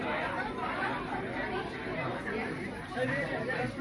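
Indistinct chatter of several people talking in a restaurant dining room, no single voice standing out. There is a very brief dropout just after the start.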